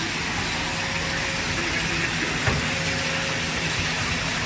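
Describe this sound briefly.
Fruit-caviar production machine running.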